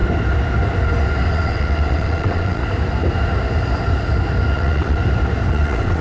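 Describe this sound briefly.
Keihin-Tohoku Line electric commuter train running at speed, heard from the driver's cab: a steady rumble of wheels on rail under a steady whine.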